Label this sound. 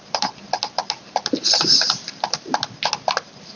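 computer mouse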